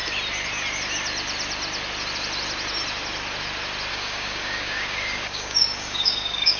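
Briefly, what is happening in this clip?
Wild birds chirping and singing over steady background noise and low hum.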